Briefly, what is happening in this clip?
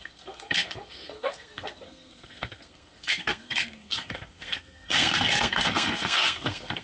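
Wet feathers being pulled from a scalded chicken over a metal basin, with small scattered plucks and rustles.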